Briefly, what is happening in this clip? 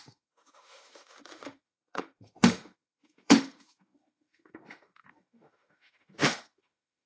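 Cardboard trading-card boxes being lifted, shifted and set down on a table: about a dozen separate knocks and thuds spread unevenly through the stretch, with brief sliding and rustling between them.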